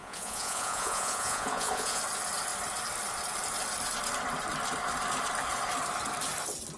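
Kitchen tap running into a sink while hands are washed under it. The water starts just under half a second in, runs steadily, and is shut off near the end.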